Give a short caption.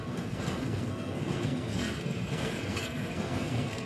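Toei Asakusa Line 5500 series electric train passing close by: a loud, steady rumble of wheels on rail with irregular clacks.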